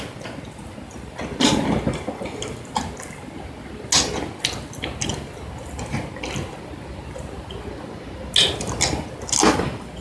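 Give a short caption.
A person chewing crunchy fried food close to the microphone.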